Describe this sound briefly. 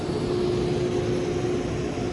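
Taiwan Railways EMU1200 electric multiple unit pulling out of the station and passing close by: a steady rumble of wheels on rail with a faint hum over it.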